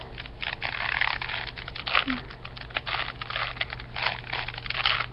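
Plastic 3x3 Rubik's cube being turned by hand: an uneven run of small clicks and clacks as its layers are rotated.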